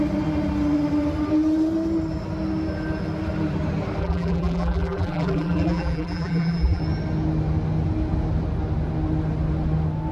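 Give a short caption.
Alstom 300 subway train moving slowly through the station.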